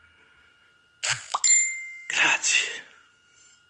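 A short rush of noise, then a bright, high bell-like ding that rings for about half a second, followed by a breathy rush of noise close to the microphone.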